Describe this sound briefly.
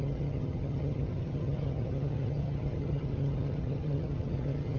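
Cabin noise of a Boeing 717-200 in its climb: a steady low roar of airflow and its tail-mounted Rolls-Royce BR715 turbofans, with a faint high steady tone above it.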